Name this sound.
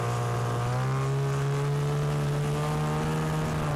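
outboard motor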